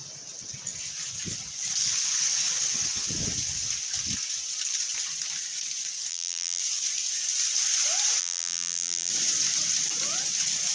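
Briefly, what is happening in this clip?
Hailstones falling and pattering on the paving and ground.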